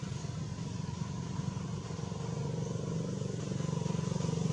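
Low, steady rumble of a motor vehicle engine, slowly growing louder toward the end.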